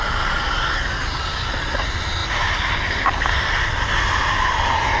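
Garden hose spray nozzle hissing steadily as it sprays water, with a brief click about three seconds in.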